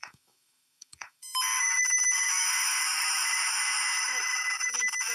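Three keyboard clicks as a LOAD command is typed, then, about one and a half seconds in, the harsh, buzzing screech of a ZX Spectrum program loading from cassette tape. It runs steadily and stops just before the end.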